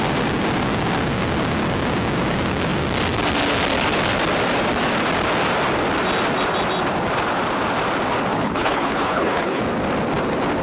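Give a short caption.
Heavy wind rush on the microphone at about 175 km/h on a Kawasaki Ninja 300.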